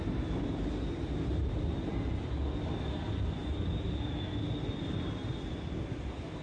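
Class 350 Desiro electric multiple unit moving slowly into the platform, its running gear giving a steady low rumble, with a faint steady high whine throughout.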